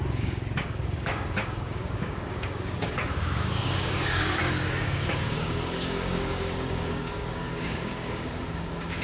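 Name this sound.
road traffic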